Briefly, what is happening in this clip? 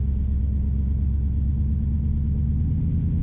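Jeep Grand Cherokee engine and drivetrain running at low speed while crawling along a dirt trail: a steady low rumble whose pitch shifts up and down with the throttle.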